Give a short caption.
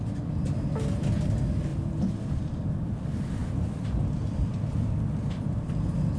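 A 71-931M Vityaz-M low-floor tram running along the line, heard from on board: a steady low rumble of wheels on the rails, with a few clicks over the track and faint whining tones now and then.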